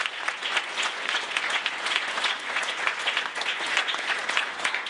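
Audience applauding: many hands clapping in a dense, even stream.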